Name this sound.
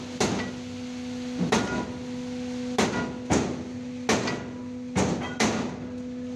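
machinery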